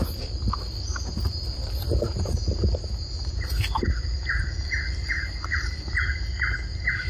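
Steady, high insect drone from the forest, with a bird repeating a short note about two to three times a second from about halfway through, and faint scattered clicks and rustles.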